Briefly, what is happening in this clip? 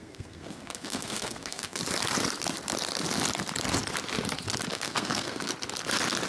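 Hard pretzels crunched and chewed close to the microphone, with many sharp cracks.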